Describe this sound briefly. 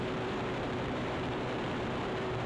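Motor and propeller of a radio-controlled float Cessna 182 model running loud and steady as picked up by its onboard camera, over a constant rushing noise.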